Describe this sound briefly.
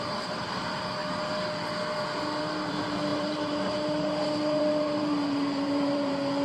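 Volvo FH16 750 log truck's 16-litre straight-six diesel running as the loaded truck drives slowly up and past. It makes a steady drone with a held whine that drifts slightly in pitch.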